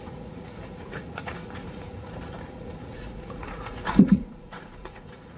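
A sheet of paper rustling and crackling as it is handled and folded, in scattered short crackles with a louder handful about four seconds in.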